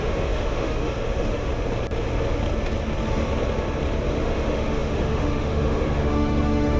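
Touring motorcycle riding along at road speed: the engine runs steadily under heavy wind rush and buffeting on the bike-mounted microphone.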